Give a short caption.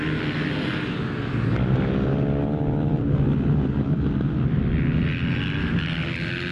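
Several supermoto race motorcycles passing at racing speed, their engines revving up and down as they brake and accelerate through corners, with several engines overlapping. The sound swells and fades as groups of bikes come by.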